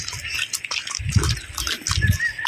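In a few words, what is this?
bird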